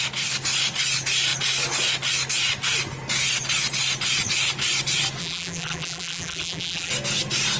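Fine sandpaper rubbed back and forth by hand over the steel hub of a Bajaj Discover 125's starter clutch gear, a steady scraping at about three strokes a second. The sanding smooths out pitting on the hub, which causes the engine noise.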